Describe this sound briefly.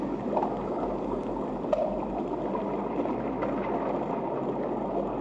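Underwater ambience: a steady, muffled rush of water with scattered faint clicks.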